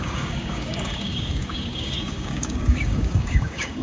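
Young ducks dabbling in a shallow plastic basin of water and feed, making soft wet splashing and sifting sounds, with a few sharper clicks near the end.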